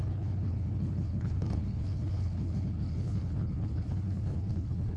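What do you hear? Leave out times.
Motorcycle engine running steadily at low speed, heard from on board the bike as a deep, even drone.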